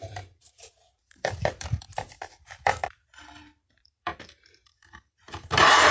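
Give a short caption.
Hand file cutting the bevel of a steel knife blade held in a filing jig: quick, regular rasping strokes.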